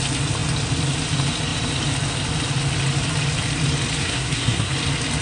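A steady low hum with an even hiss above it, like a motor running, unchanged throughout.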